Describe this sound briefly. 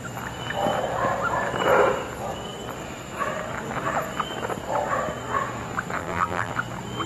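Guinea pig purring in several short bouts while being stroked: a rapid, faint, buzzing pulsed sound.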